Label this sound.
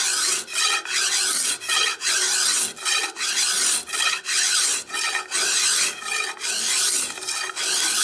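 spokeshave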